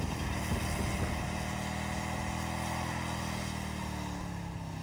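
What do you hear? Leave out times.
Ford F-150's V8 revving high during a burnout, the rear tyres spinning.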